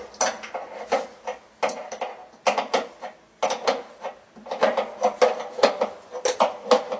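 Wrench clinking on the brass nut of a braided stainless flex line as it is tightened onto a water heater fitting: a quick, irregular run of metal clicks, two or three a second.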